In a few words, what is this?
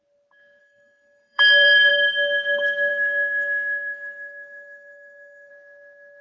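singing bowl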